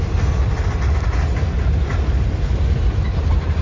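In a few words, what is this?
freight train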